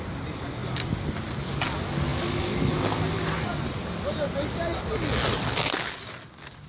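Inline skate wheels rolling on concrete, a steady rumble, then a single sharp clack about five and a half seconds in as the skates strike the concrete ledge for the trick. The rolling drops away after the clack.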